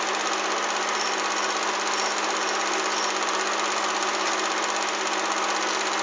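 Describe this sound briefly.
Home-movie film projector running: a steady mechanical whir and clatter over a constant hum, shifting slightly with a small click a few times.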